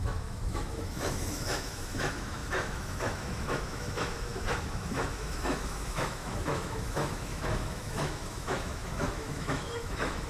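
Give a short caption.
Steam-hauled passenger train running, heard from a carriage window: a steady rumble with quick, regular clicks of the wheels on the track.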